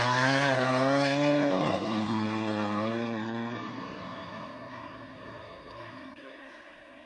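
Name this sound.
rally car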